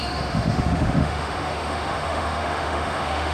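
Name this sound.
diesel locomotive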